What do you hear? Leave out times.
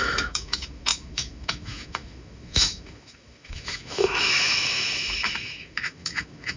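Small clicks and rubs of black G10 handle scales being fitted back onto a steel fixed-blade knife's tang.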